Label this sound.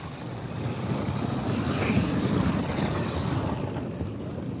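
dog sled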